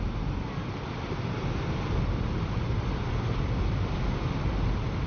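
Wind buffeting the microphone: a loud, steady rush with an uneven low rumble.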